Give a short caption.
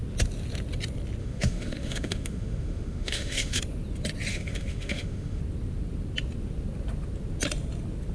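Irregular sharp clicks and knocks with short bursts of scraping, over a steady low rumble of wind and handling on the microphone, typical of hand-digging in earth with a small metal tool.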